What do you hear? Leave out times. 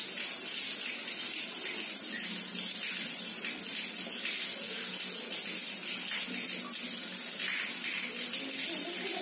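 Water from a wall tap running in a thin stream and splashing steadily onto a tiled floor in a small bathroom, a constant hiss full of small splashes.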